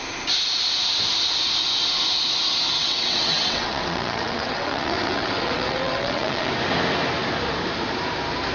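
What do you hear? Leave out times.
Aboard a 1991 Ikarus 280 articulated bus.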